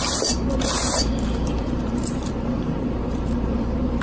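Handheld shredder blade scraping down a half head of raw cabbage, shaving it into shreds, with two crisp strokes within the first second and fainter scraping after.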